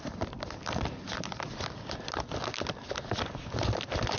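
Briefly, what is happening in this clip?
Paper bag of Kingsford Match Light charcoal being torn and crinkled open at the top by hand.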